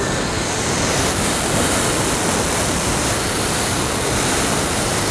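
A handheld blow dryer running steadily, its stream of air blowing loose cut hair off a freshly cut head.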